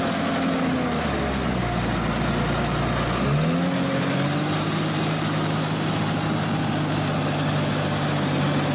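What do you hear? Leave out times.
John Deere 8420T track tractor's 8.1-litre six-cylinder diesel running.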